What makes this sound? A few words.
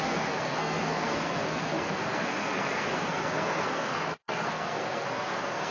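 electric train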